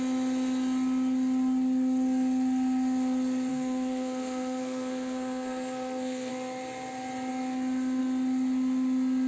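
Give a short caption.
Electric spice pulverizer grinding dried red chillies, running at full speed with a loud, steady hum at one strong pitch and its overtones.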